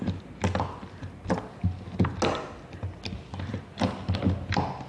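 Pink slime being pressed and poked into with the fingers, the trapped air escaping in a string of short, sharp pops and squelches at an uneven pace.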